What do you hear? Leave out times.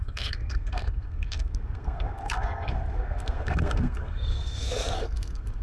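A person chewing hot buffalo cheese curds, with scattered crinkles and clicks from the plastic bag they are eaten from.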